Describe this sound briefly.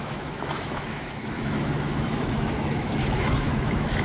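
Calm, shallow sea water lapping and swishing, with some wind on the microphone.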